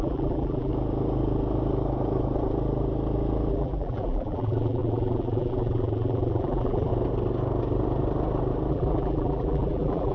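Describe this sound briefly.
Honda ATV engine running steadily under way, heard from the rider's seat.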